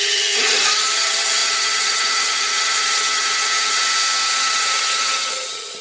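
Makita compact router on a CNC machine switched on and spinning up, its pitch rising for about a second and a half, then running at a steady high whine that fades out near the end.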